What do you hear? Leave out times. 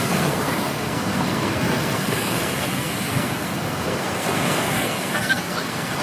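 Ocean surf washing onto a rocky beach, a steady rush of waves.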